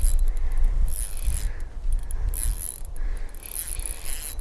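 Spinning reel being cranked to reel in a hooked fish, its gears whirring and clicking unevenly, over a steady low rumble.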